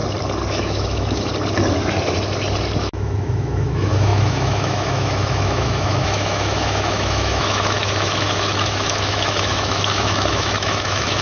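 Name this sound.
frying food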